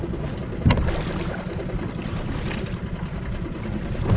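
A lobster pot being hauled up by its rope over the side of a small open boat, with a steady wash of wind and lapping water. There are two knocks, about a second in and near the end, the later one as the wet pot comes up against the boat's side.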